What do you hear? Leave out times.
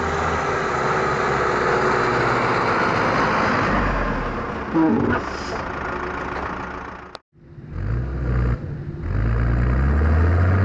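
Diesel tractor engines working and revving, heard in three takes with abrupt cuts between them. In the last take a tractor pulling a loaded silage trailer accelerates hard, its engine pitch climbing in steps.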